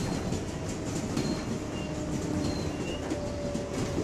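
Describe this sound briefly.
An R142A subway train running, heard from inside the car: wheels clattering on the rails over a steady rumble.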